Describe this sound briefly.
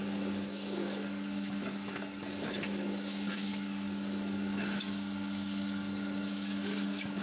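Automatic glass syringe filling and plugging machine running: a steady hum with continual irregular clicking and rattling of its parts.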